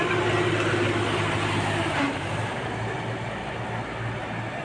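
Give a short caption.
John Deere 5405 tractors' diesel engines running steadily as they drive along.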